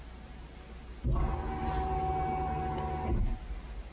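A steady electric whine starts suddenly about a second in, holds for about two seconds and cuts off sharply. It fits an LS1 Camaro's in-tank fuel pump priming as the engine computer restarts at the end of a tune flash, with the engine off.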